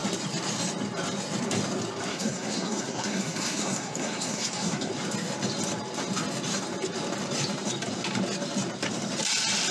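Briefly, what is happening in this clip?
Home-built coffee roaster running: coffee beans rattle and clatter in the steel drum as its electric motor turns it, a steady mechanical noise full of small clicks.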